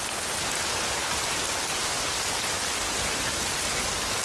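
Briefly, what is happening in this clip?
Steady, dense patter of falling water drops, sounding like rain.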